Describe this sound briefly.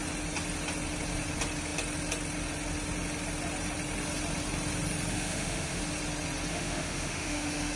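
Diesel engine of a JCB JS 215 LC tracked excavator running steadily at idle, an even drone with a constant hum in it.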